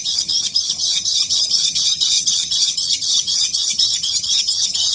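Kecial kuning (white-eye) giving its fast chattering 'ngeker' call: an unbroken string of quick high notes, about six a second.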